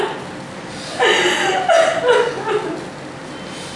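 A person's voice in short broken bursts lasting about a second and a half, starting about a second in.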